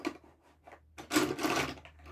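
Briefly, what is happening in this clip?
Coloured pencils clicking and rattling against each other as they are sorted through and picked out of a set, in a string of short, irregular clicks and clatters.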